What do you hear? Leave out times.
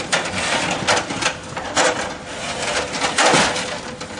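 Aluminium ladder being handled and stood against a house wall, clattering and scraping in a run of irregular sharp knocks.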